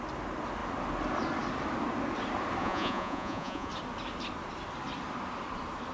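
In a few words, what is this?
traffic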